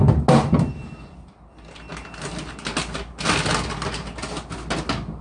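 Two sharp knocks, then an electric snowball ice shaver grinding ice in a fast, dense rattle for about three seconds.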